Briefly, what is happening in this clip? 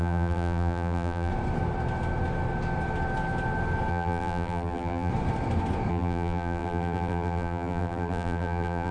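Solaris Urbino II 18 articulated city bus running steadily: a low diesel drone with a thin whine from the drivetrain and ZF Ecomat automatic gearbox.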